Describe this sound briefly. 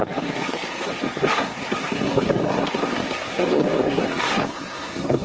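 Komatsu forklift's engine running with uneven revs.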